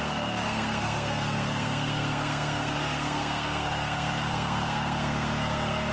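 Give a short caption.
Lifted Mercury Mountaineer mud truck's engine running hard under load as its big paddle tires churn through deep mud, the revs held fairly steady with a couple of small shifts in pitch.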